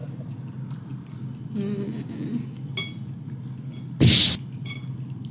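Wooden chopsticks clinking against a porcelain plate and a crab's shell in a few small ringing taps. About four seconds in comes one loud, sudden burst of noise lasting about a third of a second, which cuts off abruptly.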